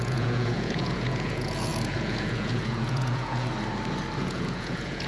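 Spinning fishing reel being cranked to retrieve line: a steady low whirr under an even crackling hiss.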